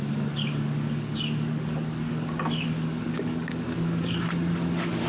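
Birds chirping in short down-slurred calls, about one or two a second, over a steady low hum, with a few light clicks in the second half.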